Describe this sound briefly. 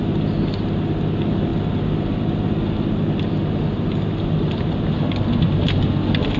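Land Cruiser 4x4's engine running steadily at low revs while crawling along a dry dirt trail, heard from inside the cab.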